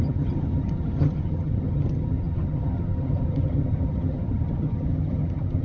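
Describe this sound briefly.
Cabin noise inside an Airbus A320 as it taxis: a steady low rumble from the jet engines and airframe.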